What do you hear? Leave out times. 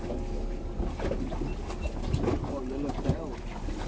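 Steady wind and water noise around a small open aluminium boat on choppy water, with scattered knocks and clicks throughout.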